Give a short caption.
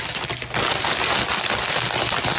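Clear plastic packaging bag crinkling and rustling in continuous crackles as small plastic bags of diamond painting drills are handled and slid into it.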